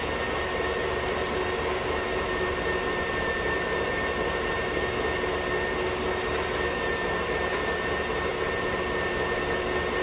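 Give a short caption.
KitchenAid Artisan stand mixer running at a constant speed: an even motor whine and hum with a hiss over it, without a break.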